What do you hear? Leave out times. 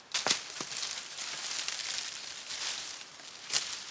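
Dry coconut palm fronds rustling and crackling as they are carried, dropped and worked by hand.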